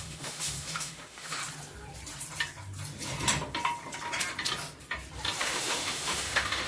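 Scattered metal clinks and knocks as the metal parts of a rice-noodle press and its pots are handled, over a low steady rumble. A faint steady whine comes in about five and a half seconds in.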